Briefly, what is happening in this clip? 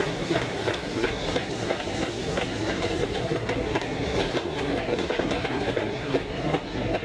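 Recording of a real British freight train's wagons rolling past with a clickety-clack over the rail joints.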